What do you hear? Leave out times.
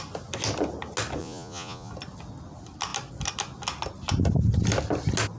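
Irregular metallic clicks and clacks from the action of a Ruger American .308 bolt-action rifle as a soft-nose cartridge is single-fed into it by hand, the round nose-diving and getting stuck.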